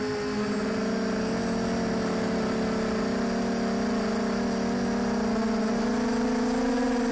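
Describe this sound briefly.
FPV racing quadcopter's brushless motors and propellers whining as it flies, recorded on board.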